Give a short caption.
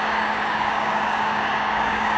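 Handheld electric heat gun blowing hot air: a steady rush of air with a low motor hum, shrinking a grip wrap onto a fishing rod handle.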